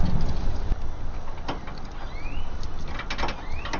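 A stainless steel locking hitch pin is slid through a trailer hitch receiver and shank, giving short metallic scrapes and a few sharp clicks as the lock cap goes on, with a set of keys jingling. A low steady rumble runs underneath.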